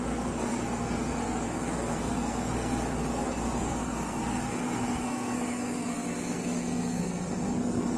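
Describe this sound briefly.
Sonalika tractor's diesel engine running steadily at raised speed, around 1,500 rpm on its gauge, while the PTO speed is being set.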